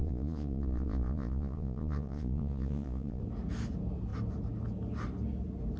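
Pen scratching on paper as someone writes by hand in a notebook: short, soft strokes at irregular moments over a low steady background hum.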